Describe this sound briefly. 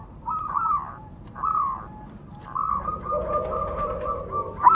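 Zebra dove (perkutut) cooing.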